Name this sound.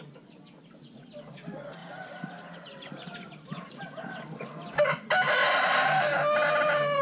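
rooster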